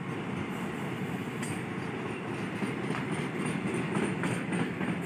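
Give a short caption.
Flat wagons of a freight train loaded with tanks rolling past with a steady rumble of wheels on rail.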